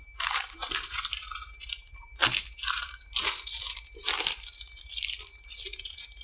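Crinkling and crackling of a Hostess Kazbar snack cake's plastic wrapper being handled, starting under half a second in, with several sharper crackles. A faint steady high whine runs underneath.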